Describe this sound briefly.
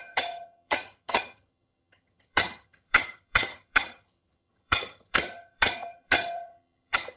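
A hammer striking the metal housing of a scrap electric motor to knock it apart for its copper.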